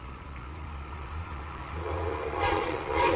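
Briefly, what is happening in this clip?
Amtrak Siemens ACS-64 electric locomotive leading a passenger train past at speed. The noise builds.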